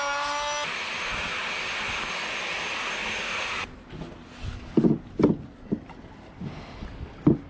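Angle grinder with a whining pitch, then grinding into a cured fibreglass-and-epoxy brace, stopping abruptly about three seconds in. After that come a few sharp knocks as the heavy fibreglass brace is set against the boat's stern fittings.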